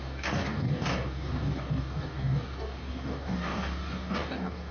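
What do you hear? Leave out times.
Kobelco hydraulic excavator's diesel engine running with a steady low hum while it digs and loads soil, broken by about nine short, sharp scraping or clattering noises from its work.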